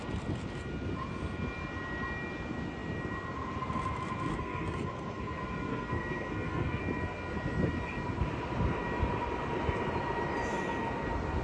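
Airbus A350's Rolls-Royce Trent XWB engines heard from a distance during the landing roll-out just after touchdown: a steady rumble with a faint whine that slowly drifts lower in pitch as the airliner slows down the runway.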